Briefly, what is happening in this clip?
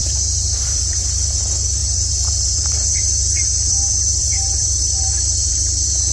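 Steady, unbroken high-pitched chorus of insects in a sunny orchard.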